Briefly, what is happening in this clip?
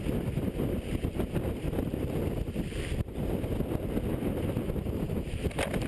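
Wind buffeting the microphone, with the bow wave of a heeled sailboat under sail rushing and splashing along the hull: a loud, steady, low rushing noise.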